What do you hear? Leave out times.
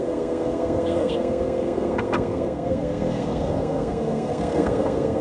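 Motorcycle engine running under way.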